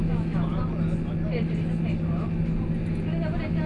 Ji'an Township, Hualien County - Noise inside the train
Noise inside the train, Train voice message broadcasting, Dialogue between tourists, Mobile voice, Binaural recordings, Zoom H4n+ Soundman OKM II
Hualien County, Taiwan, 15 January 2014